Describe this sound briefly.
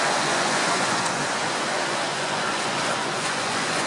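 Sea waves washing against a rocky shore: a steady rushing with no distinct breaks.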